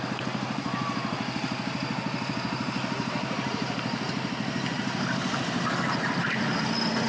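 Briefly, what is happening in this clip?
Go-kart engines running on the track, their pitch rising and falling with the throttle.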